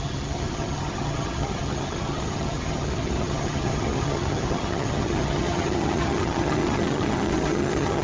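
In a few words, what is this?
diesel locomotive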